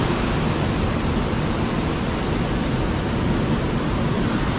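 A waterfall running high after two days of rain: a steady, even rush of water.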